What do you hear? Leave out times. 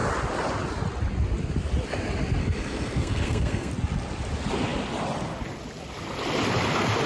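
Small sea waves washing up and draining back over a pebble beach.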